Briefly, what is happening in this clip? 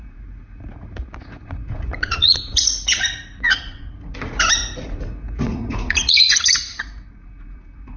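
Pet lovebirds giving short bursts of sharp, high-pitched chirps and squawks, scattered through with pauses between them.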